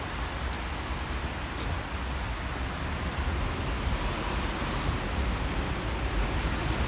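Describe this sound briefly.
Steady hiss of wet snow falling on a wet city street.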